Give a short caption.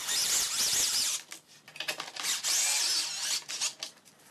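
Laminated chipboard cabinet panels being handled and fitted together on a wooden workbench: repeated knocks and clatter of board against board and bench, with stretches of scraping and rubbing as panels slide into place.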